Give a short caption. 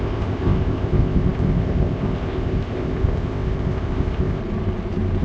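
Bicycle rolling over paved sidewalk tiles, a steady low rumble of tyres and vibration picked up by a bike-mounted action camera.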